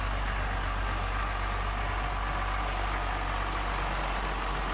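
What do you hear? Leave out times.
International Harvester farm tractor's engine running as the tractor drives past.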